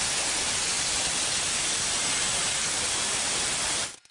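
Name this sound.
band saw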